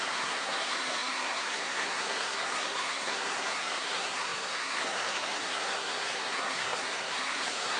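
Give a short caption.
Mountain creek rushing over rocks in a small cascade.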